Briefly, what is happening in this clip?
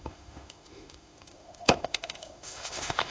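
Dog nail clippers snipping through a thin wooden barbecue skewer.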